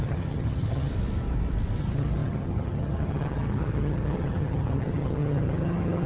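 Wind rumbling on the microphone outdoors. From about four seconds in, a faint distant motor hum rises slowly in pitch.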